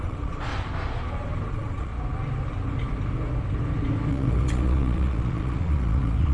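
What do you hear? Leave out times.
Light metallic clicks and clinks of piston and connecting-rod parts being handled on a diesel engine block.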